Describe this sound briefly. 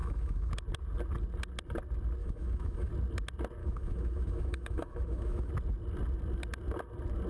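Mountain bike rolling fast down a dirt and gravel trail, heard from a camera mounted on the bike: a loud low rumble of wind buffeting the microphone and tyres on the dirt, with many clicks and rattles from the bike jolting over bumps.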